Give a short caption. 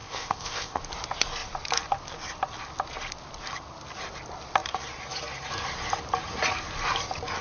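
A wooden spatula stirring and scraping liquid in a frying pan.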